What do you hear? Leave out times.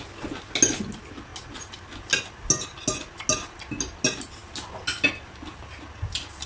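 Spoons and forks clinking and scraping against dinner plates as several people eat, in short irregular clicks.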